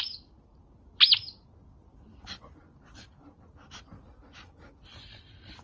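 Squeaky ball inside a car-wash mitt squeezed twice, giving two sharp, high squeaks in the first second and a half. After that come fainter scattered clicks and scuffs as an Alaskan malamute paws at the mitt and mouths it.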